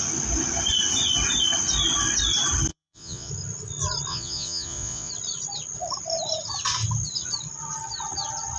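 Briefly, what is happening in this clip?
Birds chirping and calling over a steady high-pitched insect drone.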